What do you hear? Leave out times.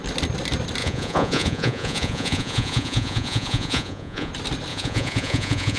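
Industrial lockstitch sewing machine stitching through leather and woven webbing, running with a fast, even stitching rhythm.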